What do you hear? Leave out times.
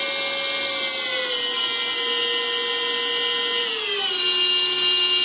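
A quadcopter's Lumenier 2206 brushless motor spinning under the Betaflight motor test, its whine stepping up in pitch in about five stages as the throttle is raised.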